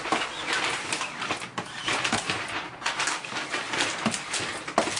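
Adhesive vinyl film being smoothed onto a kitchen worktop with a squeegee, making a rapid, irregular series of small crackles and clicks as trapped air bubbles are pushed out from under the film.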